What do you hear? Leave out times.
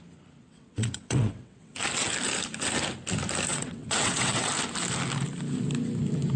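Plastic courier mailer bag crinkling and rustling as it is handled, in several bursts with short pauses between them.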